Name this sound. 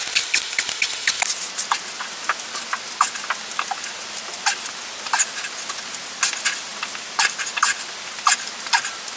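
push-ups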